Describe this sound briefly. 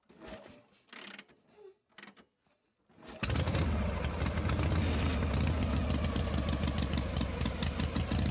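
A few faint clicks.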